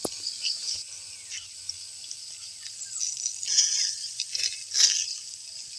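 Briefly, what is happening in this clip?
A steady high-pitched insect chorus, with irregular crackles and pops from chicken skewers grilling over charcoal.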